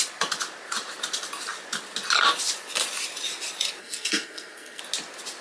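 Crushed peppercorns and fennel seeds crackling against a stainless steel bowl as a steak is pressed and turned in them, with scattered scratchy clicks and a couple of sharper knocks, the loudest about two and a half seconds in.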